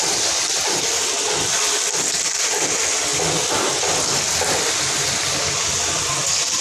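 Chana dal pakora batter frying in hot refined oil in an iron kadhai: a steady sizzle, with small swells as fresh lumps of batter are dropped into the oil by hand one by one.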